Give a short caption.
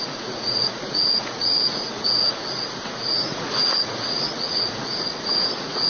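Insects chirping.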